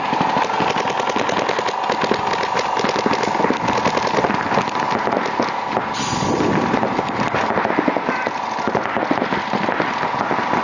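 Paintball markers firing in rapid streams of pops, over a steady high tone. A short burst of air hiss comes about five and a half seconds in.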